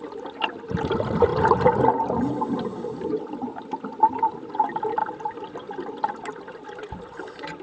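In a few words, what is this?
scuba bubbles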